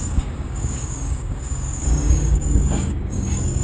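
Insects chirping outdoors in short, high, thin trills that repeat every second or so, over a steady low rumble.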